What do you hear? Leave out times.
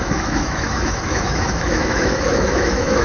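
Hand-cranked ice auger boring a hole through river ice: a steady grinding of the cutting blades in the ice as the handle is turned.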